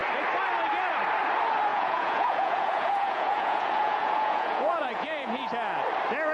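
Football stadium crowd roaring and cheering. From about halfway through, many individual voices shout out over the roar.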